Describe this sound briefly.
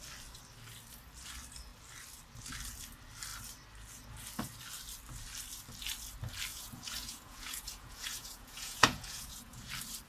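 Hand kneading raw minced meat with flour in a glass bowl: faint, repeated soft squishing.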